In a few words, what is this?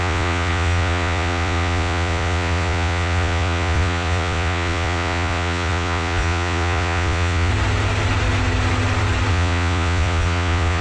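mechanical hum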